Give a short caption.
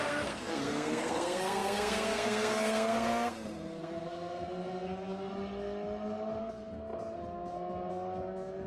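A Yugo Turbo and an Opel Calibra Turbo launching off a drag-strip start line, their engines revving up through the gears, with the pitch dropping back at each upshift.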